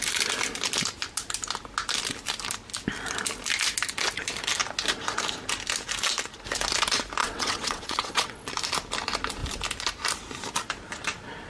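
A trading-card pack wrapper being torn open and crinkled by hand: a continuous run of irregular crackles and rustles as the cards are pulled out.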